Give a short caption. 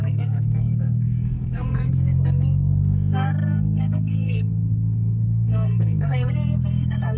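Car engine and road noise heard inside the cabin while driving.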